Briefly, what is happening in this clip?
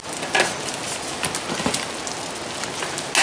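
Wooden spoon stirring thick oatmeal cookie dough in a glass mixing bowl.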